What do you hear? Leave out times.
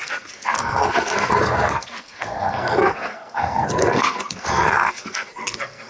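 A German Shepherd and a smaller dog play-fighting, growling and barking in irregular bursts.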